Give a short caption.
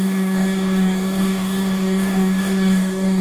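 Corded electric orbital sander running at steady speed with a constant motor whine, its pad pressed against textured, painted drywall to grind the texture back to the paper around a patch hole.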